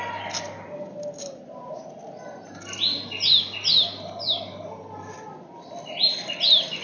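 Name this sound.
bird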